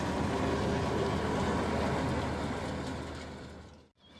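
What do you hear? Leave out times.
Same Tiger 100 tractor's five-cylinder diesel, fitted with an aftermarket turbo, running steadily under load as it pulls a Feraboli Extreme 265 round baler through straw.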